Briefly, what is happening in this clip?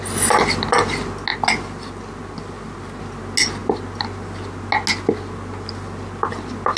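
Close-up mouth sounds of a person eating Samyang Buldak spicy noodles: irregular wet clicks and smacks of chewing and swallowing as the cup is tipped to the mouth.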